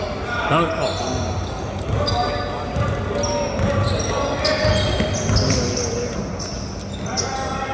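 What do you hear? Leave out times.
Basketball game on a hardwood court in an echoing gym: the ball bouncing, with short high-pitched sneaker squeaks scattered throughout as players run and cut.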